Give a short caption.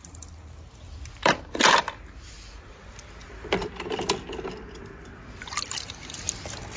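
Water sloshing and dripping as a hand fishes small die-cast toy cars out of a plastic tub of water.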